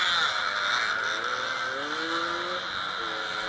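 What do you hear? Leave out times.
Several small classic off-road motorcycles with Fichtel & Sachs two-stroke engines running close together, revs rising and falling over and over as the riders work the throttles around the course.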